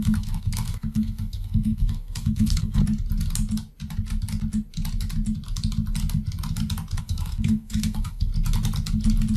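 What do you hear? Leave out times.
Typing on a computer keyboard.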